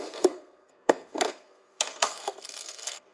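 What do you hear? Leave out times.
Chef's knife slicing onion on a wooden cutting board: irregular knocks of the blade on the wood.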